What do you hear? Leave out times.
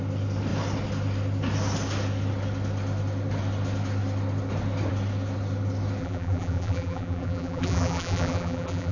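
Ride noise inside an ED9M AC electric multiple unit in motion: a steady low hum with evenly spaced overtones over the constant running noise of the wheels on the rails.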